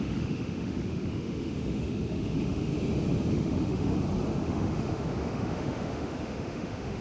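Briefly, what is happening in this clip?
Storm surf breaking on a sandy beach.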